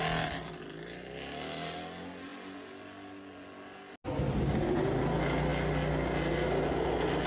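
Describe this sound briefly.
MotoGP race-bike engines, including a GASGAS factory bike, being run and revved in the pit garage.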